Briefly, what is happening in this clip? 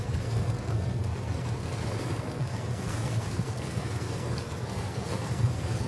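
Car driving through floodwater in heavy rain, heard from inside the cabin: a steady low rumble and rush of water and rain.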